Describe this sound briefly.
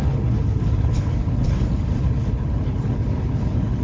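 Scania K340EB4 coach heard from inside the passenger cabin while driving: a steady drone of engine and road noise.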